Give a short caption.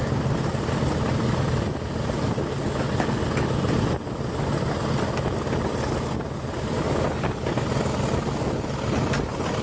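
English Electric Class 40 diesel locomotive running along the line, its 16-cylinder turbocharged engine droning steadily, with heavy wind buffeting the microphone at the cab window.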